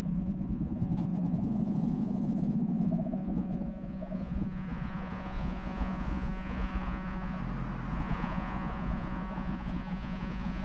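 2015 Mustang GT's 5.0 L V8 through an FRPP Sport exhaust, rising in pitch under acceleration for about three seconds, dropping around three and a half seconds in, then settling into a steady low drone with tyre and wind noise.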